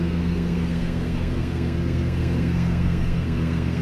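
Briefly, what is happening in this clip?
Steady low hum made of several unchanging tones, like a running fan or air conditioner.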